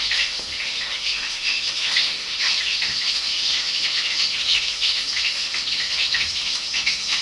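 Food frying in hot oil in a pan: a steady sizzle with fine crackling throughout.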